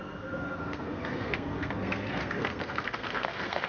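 Audience applauding, the clapping starting about a second in and building, with a murmur of voices underneath.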